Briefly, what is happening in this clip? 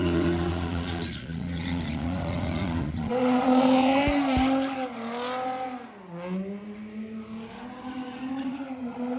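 A car's engine revving hard, its pitch climbing and dropping again and again, over the continuous screech of tyres sliding as the car spins donuts.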